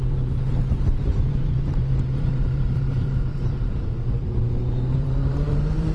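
Motorcycle engine running at a steady speed, its pitch climbing a little in the last couple of seconds as it picks up speed, over a low rush of wind noise on the microphone.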